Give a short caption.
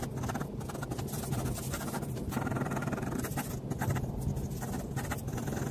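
Pen nib scratching across paper in many quick, irregular strokes while sketching.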